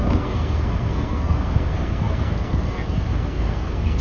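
Steady low rumble of idling emergency-vehicle engines, with faint, indistinct voices of people talking nearby.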